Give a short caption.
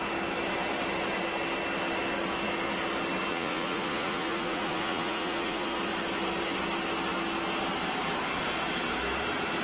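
Aircraft turbine running steadily on the apron.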